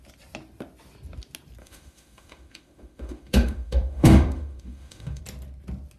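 Handling noise from a handheld camera with a plastic water bottle held right against it: scattered light clicks, then two heavy thumps about three and a half and four seconds in.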